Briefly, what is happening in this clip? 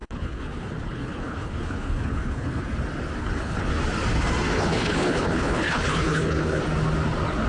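Road traffic at a city intersection: cars, vans and a motor scooter passing close by over a steady rumble.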